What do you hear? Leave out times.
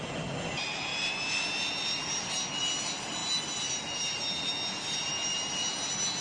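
Military jet engines running on an aircraft carrier flight deck: a steady high whine over a rushing roar.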